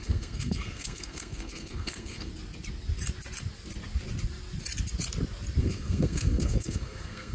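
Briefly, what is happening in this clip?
Steel barber scissors snipping hair over a comb: quick runs of crisp clicks with short pauses between, over a steady low rumble.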